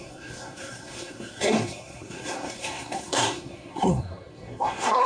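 A few knocks of kitchen things being handled at the counter, then water starting to run, filling a cooking pot, from about four and a half seconds in.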